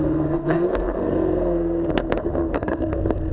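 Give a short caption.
2014 Jaguar F-Type V8S's supercharged 5.0-litre V8, heard at its twin tailpipes with the exhaust baffles open.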